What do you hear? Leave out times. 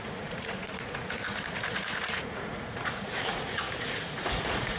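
Wooden spatula stirring and scraping onions, dried red chillies and spice powder around a nonstick kadai.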